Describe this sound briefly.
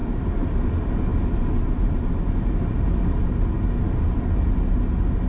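Car driving at a steady pace: a continuous low rumble of engine and road noise.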